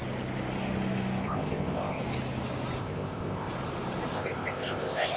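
Steady outdoor background noise with a low, even hum that fades out partway through, and faint voices of a crowd now and then.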